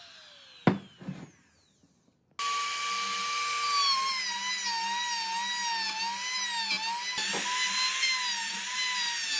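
Handheld trim router winding down after switch-off, its whine falling in pitch, with a sharp knock about half a second in. After a brief quiet gap the router is running again at full speed, its whine dipping and wavering as the bit cuts a groove in a solid wooden beam.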